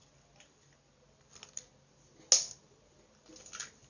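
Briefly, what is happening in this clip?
Eggs being cracked into a bowl.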